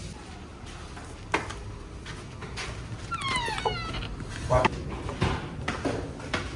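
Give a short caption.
Kitchen handling noises: scattered light knocks and clicks on the counter.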